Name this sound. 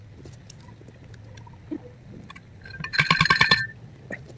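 post driver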